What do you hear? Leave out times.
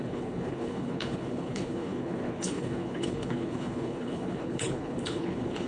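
Close-up chewing and crunching of crisp raw green apple.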